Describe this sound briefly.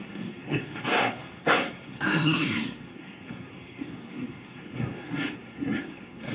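Several pigs grunting on and off.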